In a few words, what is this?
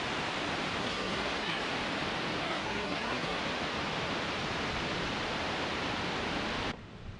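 waterfall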